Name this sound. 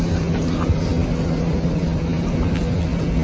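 vehicle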